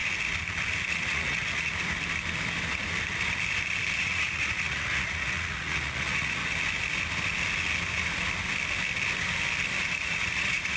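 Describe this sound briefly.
Sport motorcycle cruising at road speed: steady wind rush over the bike-mounted camera mixed with the engine's drone.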